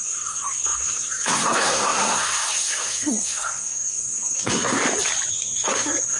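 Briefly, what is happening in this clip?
Whopper Plopper topwater lure being retrieved across the water, its tail churning the surface in irregular splashing bursts.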